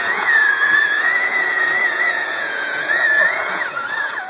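Electric motor and drivetrain of a Traxxas Summit 1:10 RC truck whining as it churns through deep mud and water, the pitch wavering with the throttle and swinging lower and back up near the end, over a hiss of churning water.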